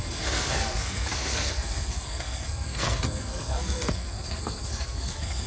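Steady, high-pitched drone of insects in an orchard. It is overlaid by light rustling and a couple of faint snaps, about two and a half and three and a half seconds in, as rambutan clusters are picked by hand.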